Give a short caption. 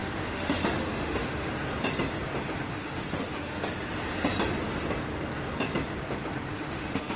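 Model railroad cars rolling on HO-scale track.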